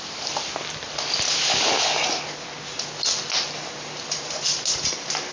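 Soft rustling of a hand rubbing a pet raccoon dog's fur, swelling about one and a half seconds in, with scattered light clicks and taps as the animals move about on a wooden floor, more of them in the last two seconds.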